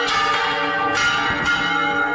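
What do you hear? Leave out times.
Church bells hung on wooden counterweighted headstocks being swung full circle by hand in the Spanish volteo style, several at once. Their clappers strike over and over in a loud, dense, overlapping peal of many bell tones with no pause.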